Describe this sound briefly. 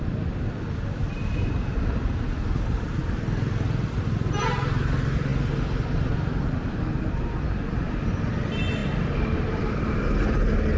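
Busy road traffic with motorbikes and other vehicles running past and a few short horn toots.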